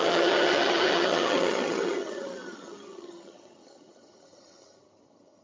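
Electric squirrel-cage blower feeding a home-built turbocharger gas turbine switched on with a click. It runs loud and steady for about a second and a half, then is cut off and winds down, its whine falling in pitch and fading over about three seconds.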